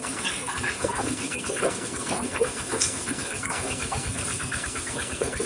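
Corn sheller for unhusked corn running under load, threshing cobs fed in with their husks. It makes a steady mechanical din with a dense, irregular rattle of kernels and cobs.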